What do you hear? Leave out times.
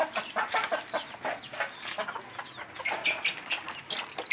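Domestic chickens clucking in short, scattered calls.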